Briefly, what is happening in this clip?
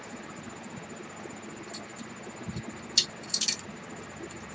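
A few faint, sharp clicks and light rattles of a heat-pipe CPU cooler and its mounting hardware being handled and fitted together by hand.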